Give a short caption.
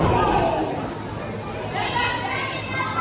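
Two heavy thuds of a body hitting the wrestling ring's mat.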